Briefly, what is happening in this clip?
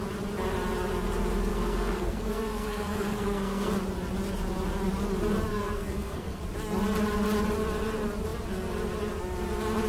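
Many bees foraging on corn tassels, buzzing in a continuous hum whose pitch wavers up and down as individual bees pass close.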